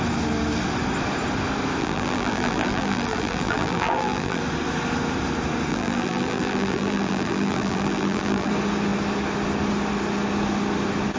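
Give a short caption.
Diesel hydraulic excavator running steadily under working load, its engine and hydraulic whine stepping up and down in pitch as the boom and bucket move through the mud.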